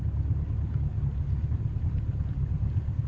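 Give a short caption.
Towboat's engine running steadily at low speed while towing a disabled boat on a line, a constant low drone, with some wind rumble on the microphone.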